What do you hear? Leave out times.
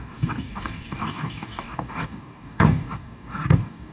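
Cedar fence boards being knocked into place at the corner of a wooden raised bed.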